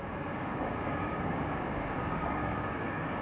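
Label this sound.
train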